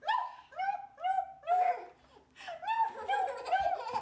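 A baby laughing: two runs of short, high-pitched rhythmic laughs with a brief pause between them.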